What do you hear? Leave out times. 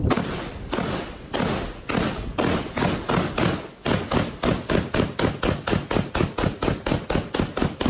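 A gun fired rapidly at an outdoor range.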